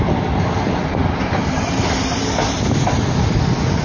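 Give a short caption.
Regional electric multiple unit trains rolling slowly through a station.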